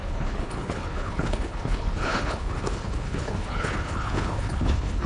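Brisk footsteps on hard ground, with a steady low rumble of handling and wind noise on the camera microphone.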